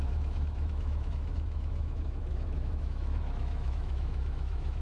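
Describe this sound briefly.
1930 Ford Model AA truck's four-cylinder flathead engine running under way in low gear.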